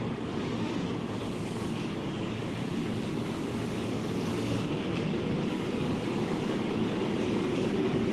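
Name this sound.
train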